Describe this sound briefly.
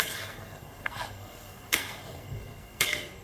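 Metal spatula stirring pork ribs in broth in an aluminium wok, clacking and scraping against the pan several times at uneven intervals.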